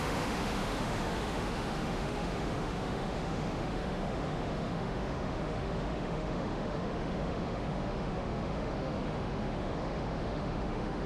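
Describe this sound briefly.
Waterfall pouring over a spillway into churning white water, a steady rush.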